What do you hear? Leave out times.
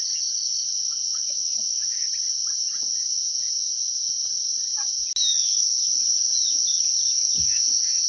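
A steady, high-pitched chorus of insects droning without a break, with faint small clicks and a few soft bird chirps now and then.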